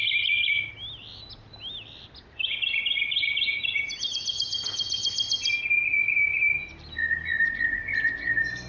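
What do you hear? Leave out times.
Songbirds singing.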